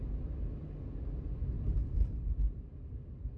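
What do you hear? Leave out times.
Car cabin road noise while driving: a steady low rumble of tyres and engine.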